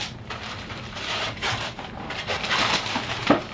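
Irregular rustling and rubbing noises, busier in the second half, over a faint steady low hum.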